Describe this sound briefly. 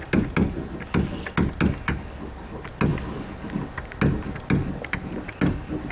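Pen stylus tapping and clicking on a writing tablet during handwriting.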